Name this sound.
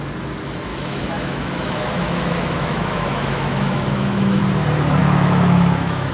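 vehicle engine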